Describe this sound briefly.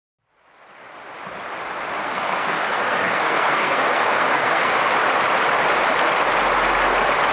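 A small mountain stream flowing.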